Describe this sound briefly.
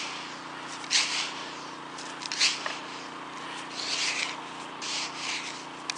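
Loose beach sand being scraped and scooped out of a dig hole by hand, with a pinpointer probe pushed through it.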